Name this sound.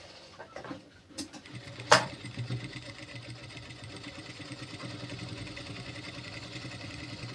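sewing machine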